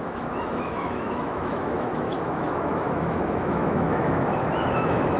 Sound effects > Other mechanisms, engines, machines
Boeing 737-223(F), UsaJet Airlines flyby, 150Mts close, last 2.77 miles for land procedure. Recorded with SONY IC Recorder. Mod. ICD-UX560F